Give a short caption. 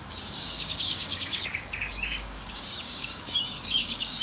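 Small aviary birds (finches and softbills) chirping and calling.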